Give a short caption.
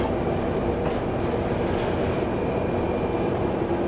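Plaxton President double-decker bus heard from on board while driving: the engine and cooling fan run with a steady whine that shifts in pitch, under frequent rattles and knocks from the bodywork.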